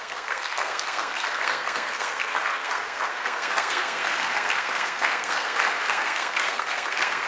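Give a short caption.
Audience applause in a lecture hall.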